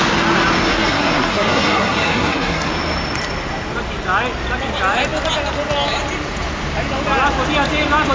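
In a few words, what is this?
traffic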